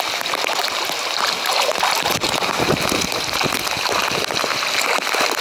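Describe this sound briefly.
Rain falling on a river's surface mixed with close splashing from a swimmer's strokes, heard from a camera held just at the waterline.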